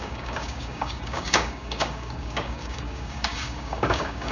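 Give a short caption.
Scattered plastic clicks, knocks and rustles as a radiator fan assembly is worked up and out between hoses and catches.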